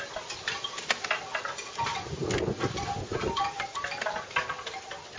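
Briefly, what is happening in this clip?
Wind chimes ringing irregularly in strong gusty wind, with a metal spoon clinking and scraping in a foil pan of cooking juices as a chicken is basted.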